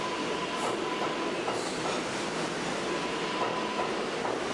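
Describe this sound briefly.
New York City Subway R142A train with Bombardier MITRAC propulsion pulling out of the station and passing close by: a steady rumble of wheels on rail under a constant whine, with wheel clicks over rail joints.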